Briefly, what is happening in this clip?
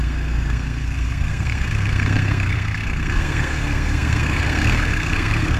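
Honda ATV's single-cylinder four-stroke engine running steadily while riding a desert trail.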